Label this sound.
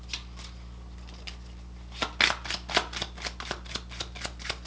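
playing cards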